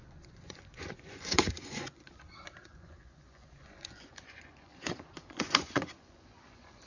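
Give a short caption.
Knife cutting through and scraping along a rack of raw beef ribs, with scattered irregular clicks and knocks of blade, meat and bone against the wooden board and tray.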